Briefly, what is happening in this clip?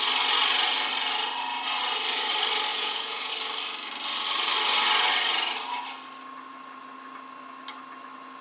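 A turning tool shear-cuts the inside wall of a wooden box spinning on a wood lathe: a loud rasping cut in several long passes with brief pauses, over the steady hum of the lathe.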